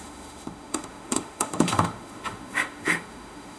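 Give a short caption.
Irregular small clicks and taps of metal hand tools on the internal parts and taped bracket of an opened smartphone.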